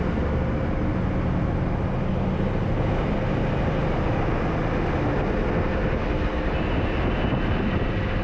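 BharatBenz truck's diesel engine running steadily, with road noise, heard from inside the cab.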